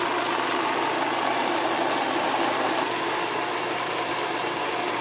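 Chicken, vegetables and white gravy bubbling in a hot cast iron skillet: a steady sizzling hiss.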